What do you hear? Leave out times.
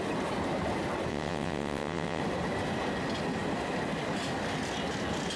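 An express train of blue sleeper coaches passing close by on the adjacent track, its wheels running loud and steady over the rails. It is heard from alongside another train, an EMU local.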